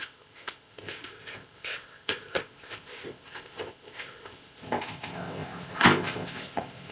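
A cardboard presentation box being opened and handled: scattered light taps and rustles, with a louder knock about five and a half seconds in.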